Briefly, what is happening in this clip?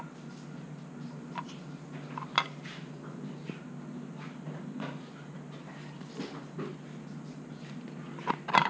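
Scattered light clicks and taps of small parts being handled on a plastic motorcycle speedometer housing while its little screws are fitted, over a steady low hum.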